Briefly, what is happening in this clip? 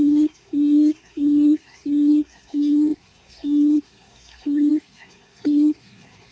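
Quail call played from a speaker as a trapping lure.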